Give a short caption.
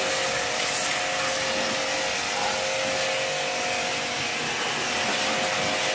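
Hiroma pressure washer running, its motor whining steadily under the hiss of the water jet spraying the car's bodywork.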